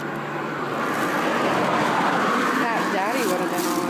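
A passing road vehicle: a broad rushing noise that swells over the first two seconds and eases slightly near the end.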